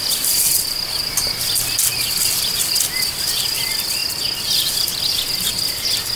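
Outdoor field ambience dominated by a steady, high-pitched insect trill, with a few faint short chirps and one sharp click a little over one and a half seconds in.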